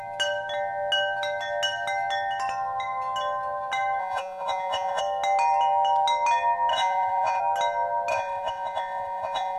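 Wind chimes ringing, with many irregular, overlapping strikes whose tones keep sounding.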